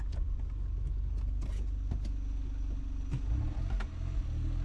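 Engine and road noise of a moving Chrysler K-car heard from inside the cabin: a steady low rumble with a hum over it and a few light clicks.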